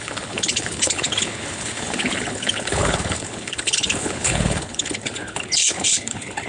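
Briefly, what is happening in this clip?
A flock of budgerigars chattering, with bunches of high chirps coming and going, and wings flapping as birds flutter up and land.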